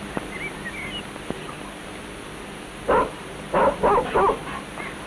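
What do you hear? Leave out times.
A dog barking faintly on an old film soundtrack.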